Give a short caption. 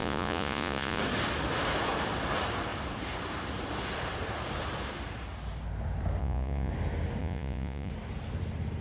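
Boeing 737 airliners' jet engines running loudly on the runway, with some wind on the microphone.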